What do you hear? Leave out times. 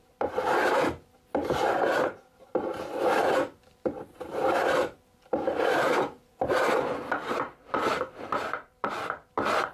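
Miniature hand plane shaving heat-activated edge banding down flush with a plywood edge, stroke after stroke.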